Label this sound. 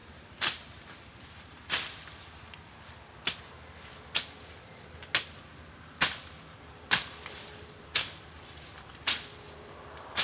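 machete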